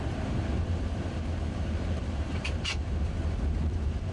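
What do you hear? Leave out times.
Electric train running along the track with a steady low rumble.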